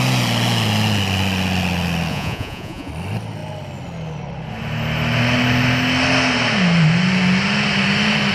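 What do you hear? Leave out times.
Super farm pulling tractors' turbocharged diesel engines running flat out while pulling the sled, one tractor after another. Each engine's note sags under the load and recovers, wavering at times.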